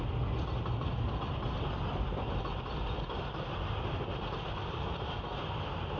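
Karachi Express passenger coaches passing at speed through a station, with the steady noise of their wheels running on the rails.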